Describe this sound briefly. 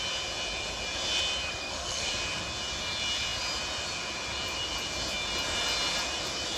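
Antonov An-124-100's four Progress D-18T turbofan engines running at taxi power as the freighter taxis: steady jet engine noise with a high, steady whine over it.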